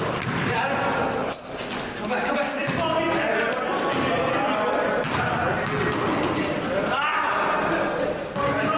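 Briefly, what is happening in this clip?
A basketball bouncing repeatedly on a gym court as players dribble in a game, with players' indistinct voices echoing around the large hall.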